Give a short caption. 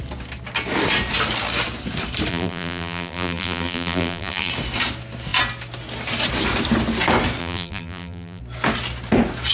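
Heavy steel sawmill parts being unpacked from a cardboard box: cardboard and plastic wrap rustle and scrape, and the metal clanks now and then.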